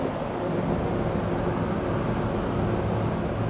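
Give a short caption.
A steady mechanical hum over a rumble of noise.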